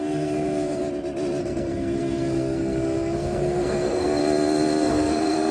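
Yamaha DT two-stroke trail bike engine running at a steady speed under way, with wind rumble on the microphone; it grows slightly louder about four seconds in.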